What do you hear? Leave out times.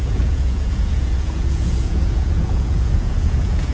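Steady low rumble of a vehicle driving, engine and tyre noise heard from inside the cabin.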